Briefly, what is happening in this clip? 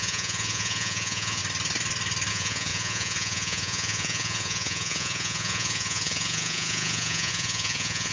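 A small fishing boat's engine running steadily, an even drone with no change in speed.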